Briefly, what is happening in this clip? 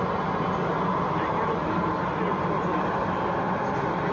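Model railway diesel shunting locomotive running steadily along the layout with a train of freight wagons.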